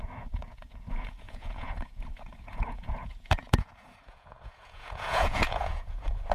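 Handling noise from a GoPro camera as its helmet mount is put on: irregular rubbing and crackling, two sharp clicks about three seconds in, then a short burst of rustling.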